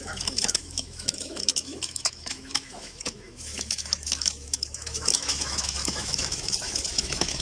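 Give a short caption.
A flock of French meat pigeons in their loft.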